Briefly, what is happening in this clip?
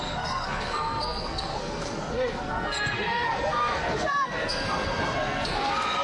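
Basketball game on a hardwood court in a large hall: a ball bouncing and sneakers squeaking.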